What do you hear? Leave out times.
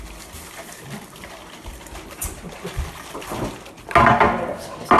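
Aerosol cans of Barbasol shaving cream being shaken by hand, a faint sloshing.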